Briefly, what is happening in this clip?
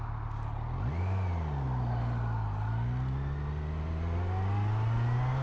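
2019 Kawasaki Z900's inline-four engine under the rider, with wind rush. It runs steadily.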